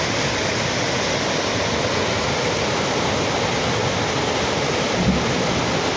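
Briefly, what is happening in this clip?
Floodwater in a ravine rushing steadily.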